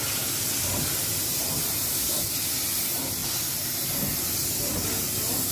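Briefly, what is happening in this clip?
Steady steam hiss from a Belgian Cockerill vertical-boilered 0-4-0 steam locomotive standing in steam.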